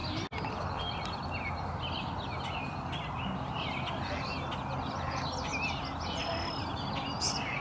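Wood duck ducklings peeping: a continuous run of short, high chirps over a steady low background rumble. The sound cuts out for an instant about half a second in.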